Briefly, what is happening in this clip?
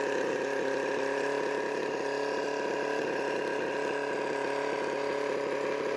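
Enjomor 36cc four-cylinder, dual-overhead-cam model engine running.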